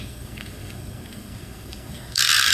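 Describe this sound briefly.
Handheld adhesive tape runner drawn across a cardstock piece.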